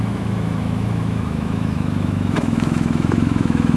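Motorcycle engine idling low and steady, with a few faint clicks in the second half.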